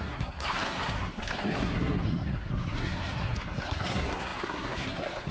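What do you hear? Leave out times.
Double-bladed paddle strokes splashing in choppy sea as a fishing kayak is paddled, with wind noise on the microphone.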